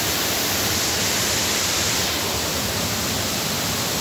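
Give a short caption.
Steady rush of a rocky stream cascading over boulders.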